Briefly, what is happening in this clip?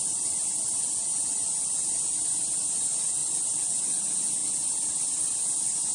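Steady, high-pitched hiss of air from the LCD flex cable repair machine, running unchanged, with a faint hum beneath it.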